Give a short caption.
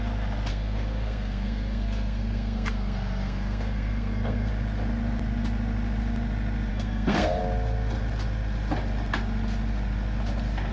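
Komatsu PC45 mini excavator's diesel engine running steadily as it digs. Scattered clicks sound throughout.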